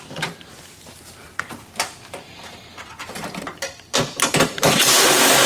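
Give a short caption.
Cordless ratchet with a 10 mm socket buzzing as it spins bracket nuts off, in two runs.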